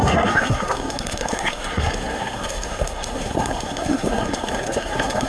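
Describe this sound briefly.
Underwater sound on a scuba dive.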